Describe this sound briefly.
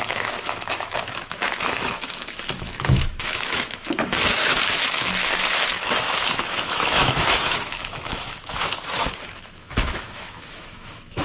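Plastic packaging bag crinkling and rustling while a binder is worked out of it, with a few dull knocks of things set down on a wooden table.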